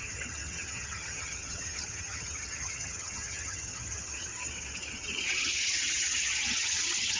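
Rain falling, a steady hiss that swells louder about five and a half seconds in and cuts off suddenly just before the end.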